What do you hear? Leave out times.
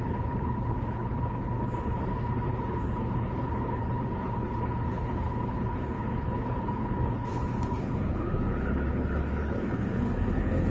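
2004 Orion VII CNG bus's Detroit Diesel Series 50G natural-gas engine and ZF Ecomat 2-HP592C automatic transmission running at a steady pitch with a constant whine over a low rumble.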